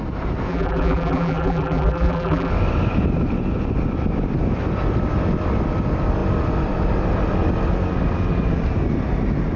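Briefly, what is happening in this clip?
Suzuki Burgman 200 scooter's single-cylinder engine running on the road with heavy wind rush over the microphone. Its pitch rises and falls a few times as speed changes.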